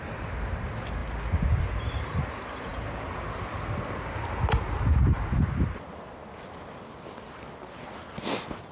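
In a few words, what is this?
axe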